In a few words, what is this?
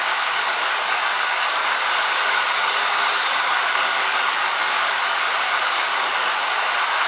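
angle grinder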